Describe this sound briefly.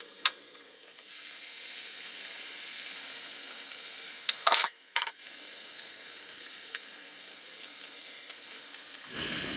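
Chopped onions frying in hot oil in a cast-iron skillet on a portable gas stove.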